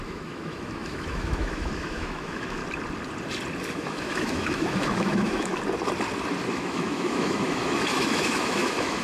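Sea water washing and splashing against shoreline rocks as a hooked squid is worked at the surface, with some wind on the microphone.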